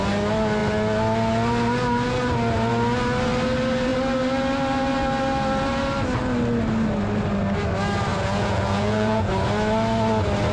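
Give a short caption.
Race car engine at speed on a dirt oval, heard from inside the car. Its pitch climbs steadily.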